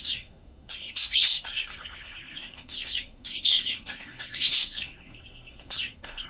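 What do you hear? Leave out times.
Pet budgerigars chattering.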